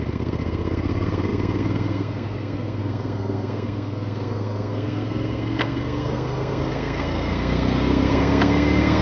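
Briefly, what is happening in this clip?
Motorcycle engine running while the bike is ridden, heard from the rider's helmet camera.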